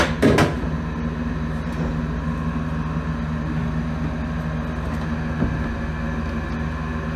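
Steady low machine hum, like a fan or air conditioner running, with two sharp knocks close together just under half a second in.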